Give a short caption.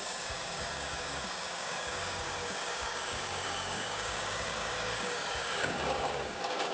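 Milwaukee cordless drill with a step bit drilling through the steel of a hood.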